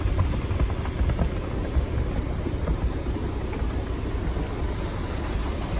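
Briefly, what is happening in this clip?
Concrete mixer truck's diesel engine running steadily while concrete is discharged down its chute.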